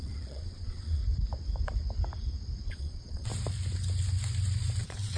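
Woodland ambience recorded on a phone: low wind rumble on the microphone, a steady high-pitched insect hum, and scattered light crackles and rustles like footsteps in dry leaves. The background changes abruptly a little before three and a half seconds in.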